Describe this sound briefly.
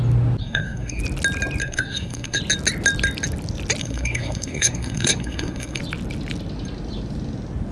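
Eggs being beaten in a glass bowl.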